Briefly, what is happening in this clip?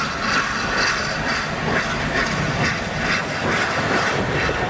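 LNER A4 Pacific steam locomotive 60007 moving slowly past, with a steady hiss of steam and the clanking of its wheels and motion on the rails.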